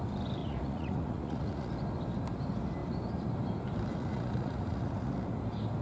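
Steady low outdoor rumble with a faint hum, and a few faint high chirps from birds about half a second in and again near the end.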